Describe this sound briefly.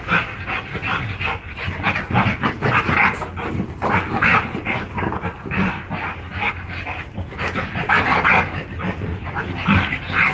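Dogs, an American Staffordshire terrier and a French bulldog, panting fast and hard as they play, with a few louder short sounds scattered through.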